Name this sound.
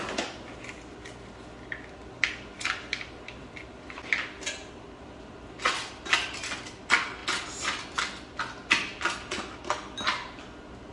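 dog kibble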